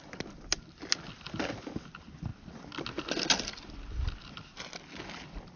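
Close handling noises as a striped bass is unhooked from a soft-plastic fluke and lifted: scattered sharp clicks with bouts of rustling and crunching, and a dull knock a little after three and a half seconds in.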